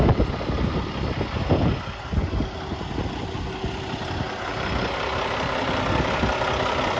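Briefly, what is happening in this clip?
Cummins diesel engine of a Peterbilt 386 truck idling steadily.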